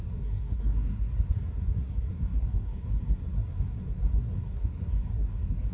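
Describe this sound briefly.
Steady low rumble of a car's engine and road noise heard from inside the moving cab.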